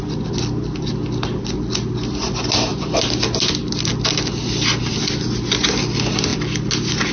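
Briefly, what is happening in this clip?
Sheet of clear contact paper rustling and crinkling as it is pressed over a coaster tray and traced around with a ballpoint pen, with scattered light clicks and taps. A steady low hum lies beneath.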